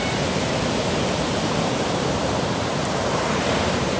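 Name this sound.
ocean waves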